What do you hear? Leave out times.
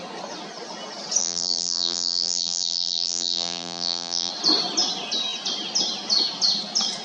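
Songbirds singing.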